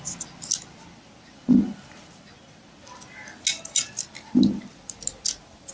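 A small knife scoring the tough rind of a pomegranate, heard as a series of short, sharp crackling clicks, with a few dull thuds of the fruit being handled.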